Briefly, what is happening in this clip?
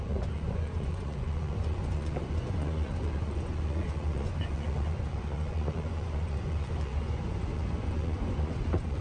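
Steady low rumble of engine and road noise from a vehicle driving along a highway.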